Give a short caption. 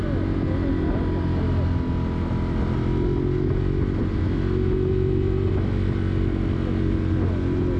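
Vehicle engine running on the move, its pitch slowly rising and falling several times as the speed changes.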